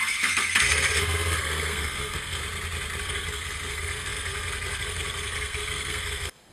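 Moto Guzzi V7's air-cooled transverse V-twin engine cranked on the electric starter, catching after well under a second and idling steadily for about five and a half seconds before stopping abruptly. It is a short run to prime the freshly changed oil filter and circulate the new oil.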